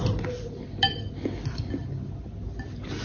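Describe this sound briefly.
Eating sounds: quiet chewing and a metal fork clinking against a glass bowl.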